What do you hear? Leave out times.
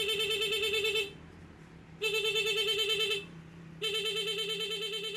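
Scooter's disc horn sounding through an intermittent 'putus-putus' horn module: three blasts, each a rapid pulsing warble rather than a steady tone, the last one the longest.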